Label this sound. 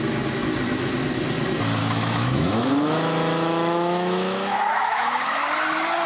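car engine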